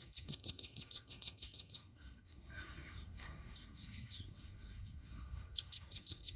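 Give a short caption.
Caged velvet-fronted nuthatch singing.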